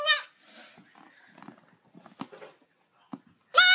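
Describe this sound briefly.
An animal's cry: a short rising squeal.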